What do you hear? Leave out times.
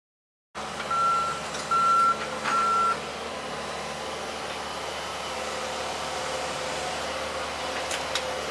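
John Deere 110 excavator's diesel engine running steadily as it works against the cottage's wood frame, with a few sharp knocks and cracks.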